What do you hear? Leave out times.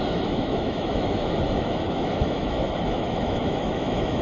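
Ocean surf washing and foaming against the foot of a sheer rock ledge: a steady, unbroken rush of water.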